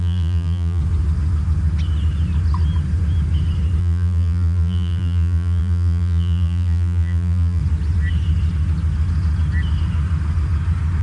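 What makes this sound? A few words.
bird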